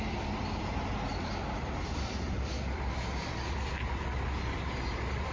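Diesel engine of an Emtram intercity coach running as it moves slowly across the bus station yard: a steady low rumble, a little heavier from about halfway through.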